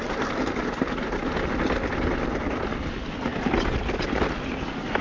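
Tyres rolling over a dirt and stone singletrack trail, a steady rushing noise with scattered rattles and clicks from the bumps.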